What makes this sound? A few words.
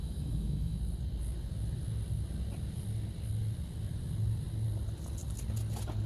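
motor rumble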